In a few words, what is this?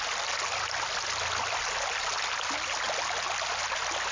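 stream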